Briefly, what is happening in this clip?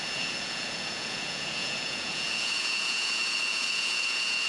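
Saab JAS 39 Gripen jet engine running on the ramp and taxiing with a steady high-pitched whine.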